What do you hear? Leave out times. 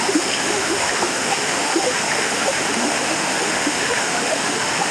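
A shallow river running steadily over rocks, an even rushing of water.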